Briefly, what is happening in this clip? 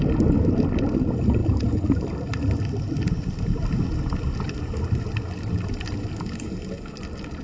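Scuba diver's exhaled bubbles heard underwater.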